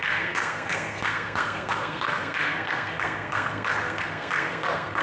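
Spectators clapping together in a steady rhythm, about three claps a second, over a general crowd hubbub in a large hall.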